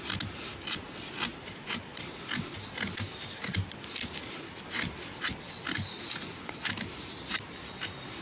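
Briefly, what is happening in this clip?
HX Outdoors AK-47 fixed-blade knife, with a 440C stainless steel blade, shaving curls down a dry stick to make a feather stick.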